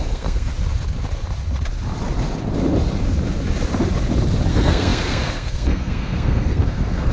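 Wind rushing over the microphone of a camera worn by a snowboarder riding fast down a groomed run, with the hiss and scrape of the board sliding over the snow. The hiss swells briefly about four and a half seconds in.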